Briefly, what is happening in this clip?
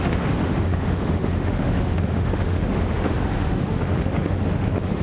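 Quadcopter drone's electric motors and propellers running in flight, heard through its onboard camera: a steady low hum under a rush of wind on the microphone from the prop wash.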